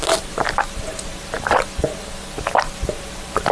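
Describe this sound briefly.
Close-miked mouth sounds of someone chewing crunchy food, a dense irregular run of crisp crunches and clicks.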